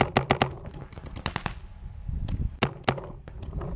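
Paintball markers firing: a fast string of about eight shots in the first second, a few more about one and a half seconds in, then scattered single shots near the end. A short low rumble comes a little past two seconds.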